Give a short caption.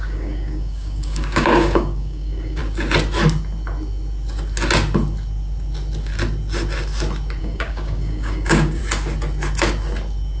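Cleaver chopping dried animal bile into tiny pieces on a cutting board.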